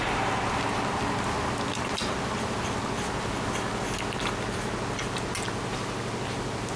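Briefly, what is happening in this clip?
Puppies suckling at their mother: scattered small, sharp clicking and smacking sounds, a dozen or so, over a faint steady hum.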